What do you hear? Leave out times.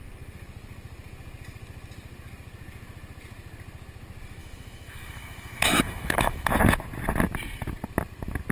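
Motor scooter engine idling low.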